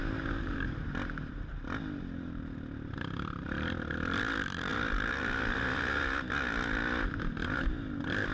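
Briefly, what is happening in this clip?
Sport ATV engine running under way.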